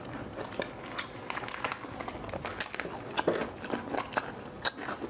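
Close-miked eating sounds: irregular sharp crackles and crunches as crispy deep-fried red tilapia and fresh greens rolled in rice paper are handled and chewed.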